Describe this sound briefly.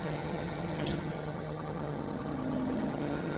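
Skid steer loader's engine running steadily from inside the cab as the machine drives and works its loader arms, its pitch shifting a little with load. Two sharp clunks and two short hisses break in along the way.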